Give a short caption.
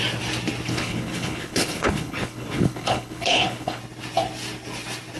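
Scattered light taps and knocks.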